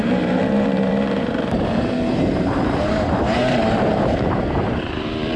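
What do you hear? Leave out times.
Two-stroke Husqvarna dirt bike engine being ridden hard. It revs up and drops off again many times as the throttle opens and closes and the gears change.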